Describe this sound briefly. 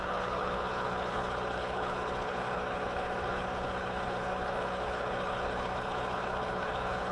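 VW 1.9 L ALH TDI four-cylinder turbodiesel engine running steadily, warmed up to the point where its new thermostat has opened.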